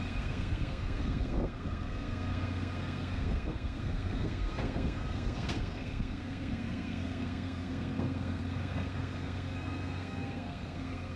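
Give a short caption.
John Deere 350D LC excavator's diesel engine running steadily under load with a steady whine, while its bucket digs and swings asphalt. Scattered knocks and clunks of the bucket and broken asphalt slabs come through.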